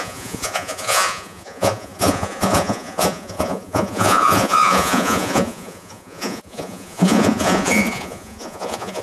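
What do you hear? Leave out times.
Irregular metal clicks, scrapes and knocks as the SGI Octane's system board is slid back into its chassis and latched by its side levers, which pull the board onto its compression connectors.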